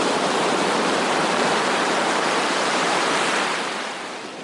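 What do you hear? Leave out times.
Small ocean waves breaking and washing up a beach.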